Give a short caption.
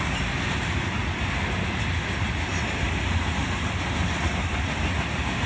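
Loaded Florida East Coast Railway rock hopper cars rolling past, a steady, loud rumble of steel wheels on rail.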